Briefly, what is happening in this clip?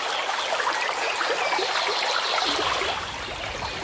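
Small rocky stream trickling and flowing over stones, a steady watery hiss.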